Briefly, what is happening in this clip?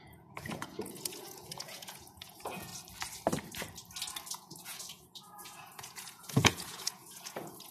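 Water from a shower-pattern spray nozzle splashing and pattering on the glass of a solar panel, rinsing off the dirt loosened by scrubbing, with irregular drips and splashes.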